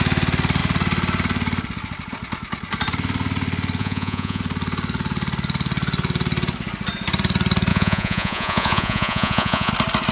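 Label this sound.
mini bike engine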